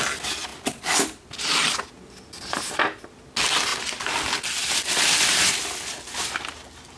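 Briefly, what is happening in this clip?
Cardboard box and paper packing being handled and unpacked.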